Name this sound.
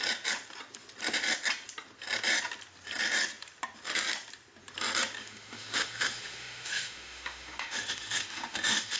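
woodworking tool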